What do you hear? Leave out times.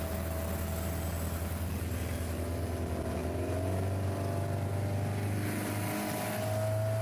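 Mercruiser 3.0 inline-four sterndrive engine running at speed, heard from aboard the boat, with wind and rushing wake water over a steady low engine hum.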